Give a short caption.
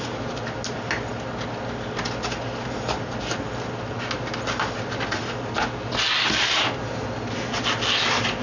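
Cardstock rustling and rubbing as hands handle and press a folded paper tray, with scattered small taps and clicks.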